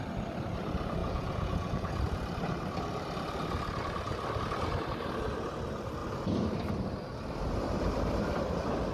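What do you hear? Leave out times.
JCB 3DX backhoe loader's diesel engine running steadily as the machine drives and works its loader bucket, with a single sharp knock late on.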